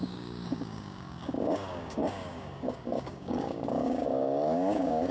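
KTM 85SX two-stroke single-cylinder motocross bike engine idling, then blipped several times about one and a half seconds in. About three and a half seconds in it revs up and pulls away, the pitch rising and falling through the gears.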